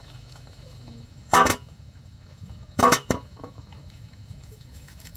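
Ears of corn being snapped off their stalks: two sharp cracks about a second and a half apart, the second followed by a smaller one, then a faint rustle of dry leaves near the end.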